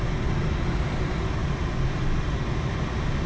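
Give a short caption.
Steady rush of airflow over a Schleicher K13 glider's canopy and fuselage, heard inside the cockpit on the approach to land.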